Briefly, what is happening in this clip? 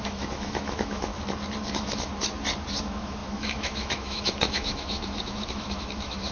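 Pressed eyeshadow being scraped and crumbled out of its palette pans with a small tool: dry scratching and rasping strokes.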